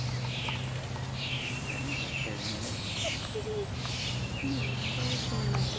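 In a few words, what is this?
birds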